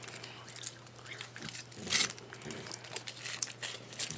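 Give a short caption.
Foil wrapper being crinkled and peeled off a chocolate Wonder Ball by hand.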